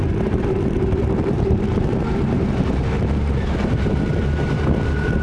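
Outboard motors of an RNLI inshore lifeboat running steadily under way, with wind buffeting the microphone. A faint high steady tone joins about three and a half seconds in.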